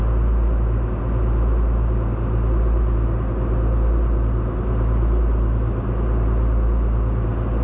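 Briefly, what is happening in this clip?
Engine drone heard on board a moving craft: steady and low.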